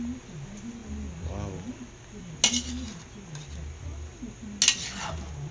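Metal spatula stirring noodles in a large aluminium wok, knocking against the pan twice with sharp clanks, about two and a half and five seconds in.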